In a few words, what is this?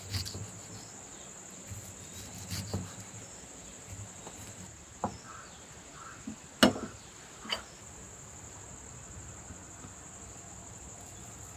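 knife chopping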